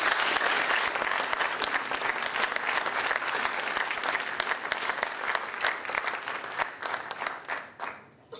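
Audience applauding, a dense patter of clapping that thins out and dies away over the last couple of seconds.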